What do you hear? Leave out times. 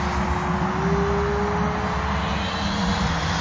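Motor and propeller of a radio-controlled glider running during a flyover: a steady whine that rises slowly in pitch.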